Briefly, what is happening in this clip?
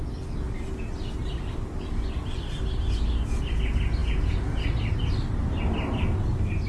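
Small birds chirping repeatedly, faint, over a steady low hum.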